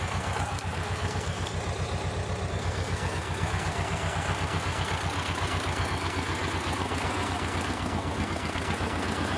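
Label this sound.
tractor engine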